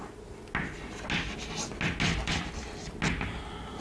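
Chalk writing on a chalkboard: faint, short taps and scratches as letters are formed, starting about three-quarters of a second in.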